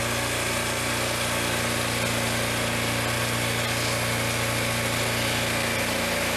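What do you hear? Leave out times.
Turbosawmill M12 Warrior swingblade sawmill running, its engine driving the circular blade as it saws through a log.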